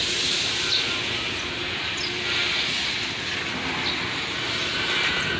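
Steady outdoor background noise, a broad hiss, with a few faint short high chirps.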